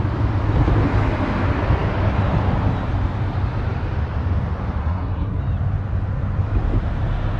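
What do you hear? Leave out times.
Road traffic on the bridge ahead.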